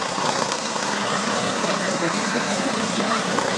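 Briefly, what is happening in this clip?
A pack of flathead four-stroke racing kart engines running hard as the karts race around a dirt oval.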